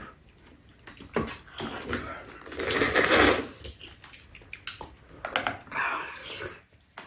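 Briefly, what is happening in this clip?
Noodles in broth being slurped from bowls: wet sucking slurps.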